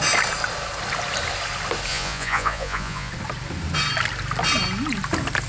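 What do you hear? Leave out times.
Water splashing and sloshing in a plastic tub as a baby monkey swims and hands stir the water, with irregular small splashes over a steady lapping.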